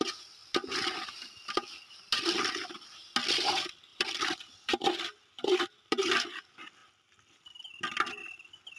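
Metal ladle stirring and scraping field snails through thick, wet masala in a metal cooking pot: about a dozen wet, scraping strokes, roughly one a second.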